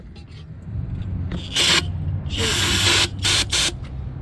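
Aerosol can of Gumout carb and choke cleaner spraying in a series of short hissing bursts, the first a little under two seconds in and the longest about half a second.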